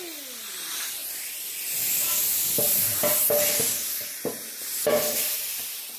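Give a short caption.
A rotary tool spinning a Roloc bristle disc scrubs the bare metal of a tank. Its motor whine wavers in pitch as the brush is pressed and lifted, under a scratchy hiss from the bristles on the metal.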